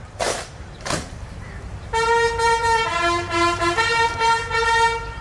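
Two sharp knocks, then a bugle sounding a salute call from about two seconds in: a string of held notes stepping between pitches, answering the parade command to offer the salute.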